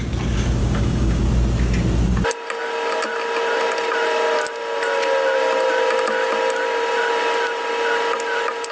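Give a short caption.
Light clicks and taps of an infrared thermometer's plastic case being handled and worked apart by hand, over a steady low hum.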